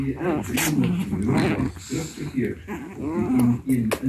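Pomeranian puppies growling and whining in short, wavering bursts as they wrestle in play.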